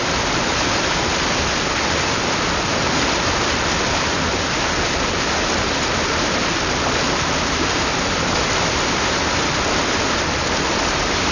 Soundscapes > Urban
A recording of fast flowing water passing through an outlet into a pond.
fast, field, flow, outlet, recording, water